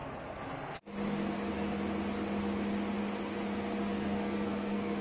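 Steady hum of workshop machinery: a low drone with a higher tone above it over a noisy background. It cuts in suddenly after a brief break about half a second in, and is quieter, plain background noise before that.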